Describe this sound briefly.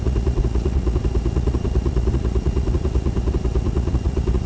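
Playback noise from a blank stretch of videotape.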